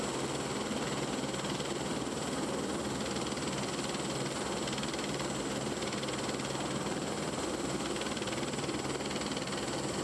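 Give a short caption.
Eurocopter AS350 Écureuil single-turbine helicopter running at ground idle with its rotor turning: a loud, steady turbine whine over the rotor noise, unchanging throughout.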